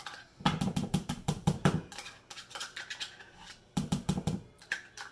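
A spoon scraping and knocking against a measuring cup to get sour cream out into a bowl: two runs of quick clicks and knocks, the first lasting over a second, the second shorter near the end.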